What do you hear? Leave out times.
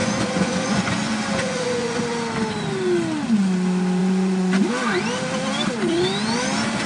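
Yutong ZK6831HGA city bus heard from the driver's seat while under way: its engine and drivetrain run with a whine that swoops up and down in pitch again and again over a steady rush of road noise.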